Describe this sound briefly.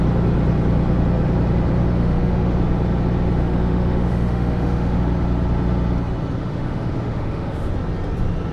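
Mercedes-Benz Citaro C2 city bus engine pulling under load.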